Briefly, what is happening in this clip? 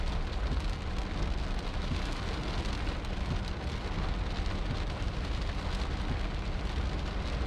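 Heavy rain falling steadily on a car's roof and windscreen, heard from inside the cabin as an even, unbroken hiss.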